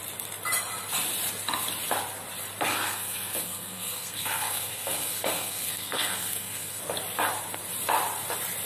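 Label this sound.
stirring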